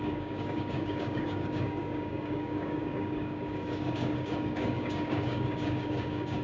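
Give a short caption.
Cold boiled potatoes being grated on a hand grater, a quick, even run of rasping strokes that shred them cleanly rather than turning them starchy. A steady hum runs beneath.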